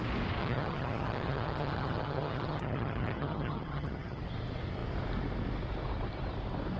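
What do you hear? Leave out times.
Motorcycle running with heavy wind noise over the microphone while riding.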